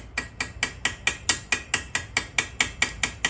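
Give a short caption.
Hand socket ratchet clicking in quick, even strokes as a bolt on the cylinder head is turned.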